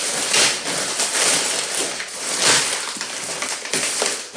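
Plastic packaging crinkling and rustling as a sweater is pulled out of its plastic mailer bag and paper envelopes are handled, with two sharp, loud crackles of plastic, the first about half a second in and the second near the three-second mark.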